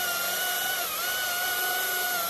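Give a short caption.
Husqvarna 540i XP battery top-handle chainsaw, out of economy mode, cutting through a large round of hard old pine: a steady electric motor whine that dips in pitch again and again as the chain loads up in the wood.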